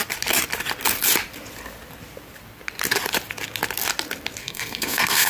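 A Panini Calciatori sticker packet being torn open and its shiny wrapper crinkled by hand: irregular crackles and rips, broken by a pause of about a second and a half partway through.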